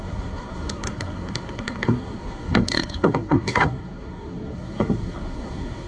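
Hand crimping tool and small wire fittings clicking as a heat-shrink butt connector is crimped onto a wire: a run of sharp clicks and small knocks, thickest about halfway through.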